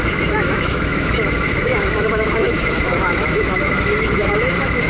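Truck engines idling: a steady low rumble, with indistinct voices talking faintly and a constant high-pitched whine throughout.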